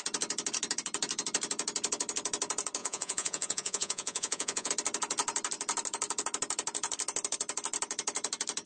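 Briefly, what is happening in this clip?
Hammer blows on a strip of sheet metal, folding a flange over a workbench edge.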